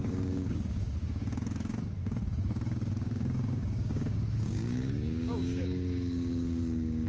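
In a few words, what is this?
ATV engine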